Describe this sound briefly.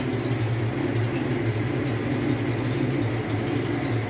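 GMC CCKW truck's straight-six petrol engine running.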